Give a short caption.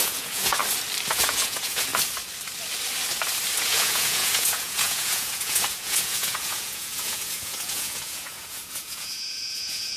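Rustling and crackling in dry undergrowth with many sharp snaps and clicks.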